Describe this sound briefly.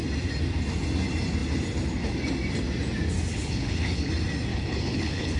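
Container flatcars of a freight train rolling past on the rails: a steady low rumble of wheels on track with some clickety-clack.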